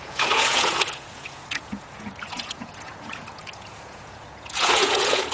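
Black plastic bucket being dipped into a shallow stream to scoop water, with two short splashes about four seconds apart.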